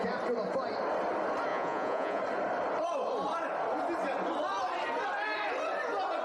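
Overlapping chatter: several people talking over one another in a room.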